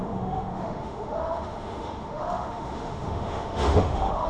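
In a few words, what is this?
impact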